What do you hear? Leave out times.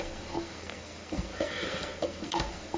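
Computer mouse clicks and keyboard keystrokes at a desk, faint and irregular, coming in scattered clusters over a steady low electrical hum.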